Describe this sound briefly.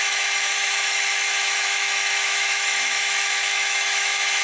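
Metal lathe cutting a spinning workpiece.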